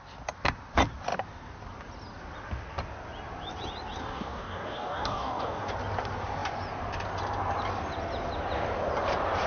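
Teardrop camper door unlatching and swinging open: a few sharp clicks and knocks, with a couple more a moment later. A bird trills briefly in the middle, while a rush of passing highway traffic slowly swells.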